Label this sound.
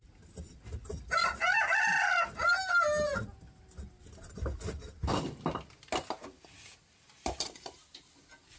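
rooster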